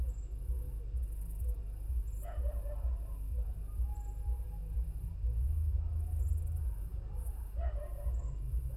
Tusimpe, Binga, Zimbabwe - Binga Saturday night...
...night sounds and voices from at least two bars in the neighbourhoods…. Night birds and insects and Binga’s dogs tuning in...